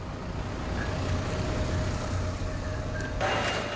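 Collection truck's engine running, heard from inside the cab as a steady low rumble. Near the end it gives way abruptly to a hissier background sound.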